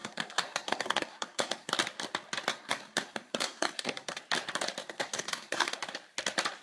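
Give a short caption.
Popcorn kernels popping rapidly inside a Jiffy Pop foil pan on the electric burner, a dense crackle of sharp pops as the foil dome swells.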